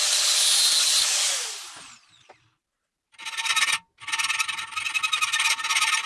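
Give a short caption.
A small high-speed power tool running.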